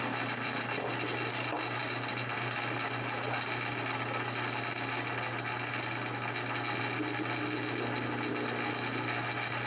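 Small benchtop metal lathe running with a steady motor hum while a twist drill in the tailstock bores into a spinning pot-metal carburetor cap. A couple of sharp ticks about one and two seconds in.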